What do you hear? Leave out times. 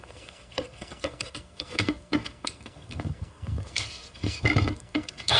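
Small electric blade grinder grinding sesame seeds into tahini paste.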